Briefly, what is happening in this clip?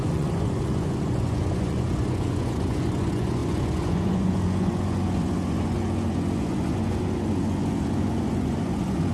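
Rolls-Royce Meteor V12 petrol tank engine running on a test stand on its first start after restoration, with slight changes in engine speed.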